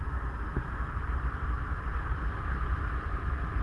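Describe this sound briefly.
Steady rush of flight airflow buffeting the microphone of a paraglider pilot's camera: a heavy low rumble with a hiss above it.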